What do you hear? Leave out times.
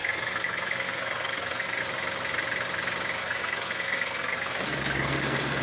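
Tractor engine driving a PTO wood chipper, running steadily.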